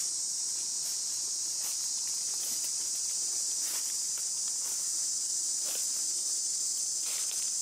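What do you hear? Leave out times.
A steady, high-pitched chorus of insects droning without a break, with faint scattered clicks.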